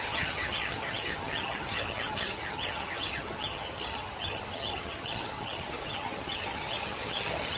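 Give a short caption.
Birds calling.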